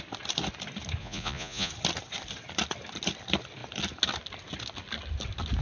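Hooves of several water buffaloes stepping on dry dirt and leaf litter: an irregular run of short crunching footfalls.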